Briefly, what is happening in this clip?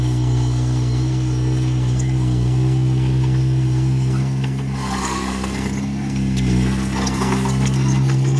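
Small crawler bulldozer's diesel engine running steadily as it pushes earth.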